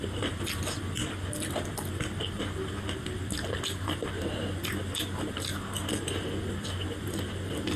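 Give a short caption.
Close-miked eating sounds.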